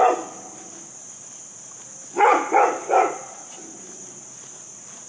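A dog barking in two quick sets of three barks, one at the start and one about two seconds in, over a steady high buzz of insects.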